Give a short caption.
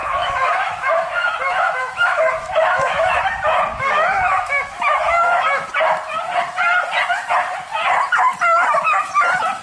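Hunting hounds baying and yelping in full cry on a hare's trail, several voices overlapping.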